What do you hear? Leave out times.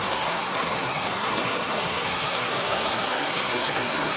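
O gauge model trains rolling along the layout's track: a steady whirring rumble of wheels and motors that does not change.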